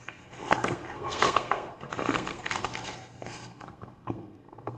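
Paper rustling and crinkling as a picture book's page is handled and turned over, a run of rustles and small flaps that fades out after about three and a half seconds.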